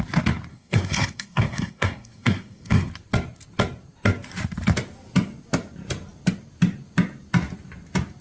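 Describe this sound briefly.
A wooden pestle pounding dry white lumps in an aluminium pot.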